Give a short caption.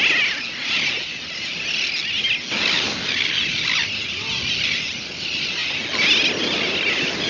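A large seabird colony calling: many overlapping high cries from terns and other nesting seabirds. It starts faint over wind rumble on the microphone.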